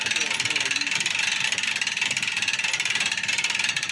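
Hand-cranked boat trailer winch, its ratchet pawl clicking rapidly and evenly as the handle is turned.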